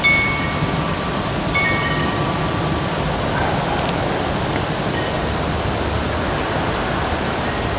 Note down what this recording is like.
A quiet wind chimes, a few time before the new year time. Nobody in streets, everything is quiet.